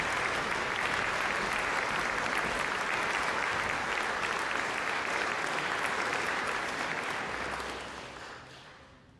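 Audience applauding, a dense steady clapping that dies away over the last two seconds.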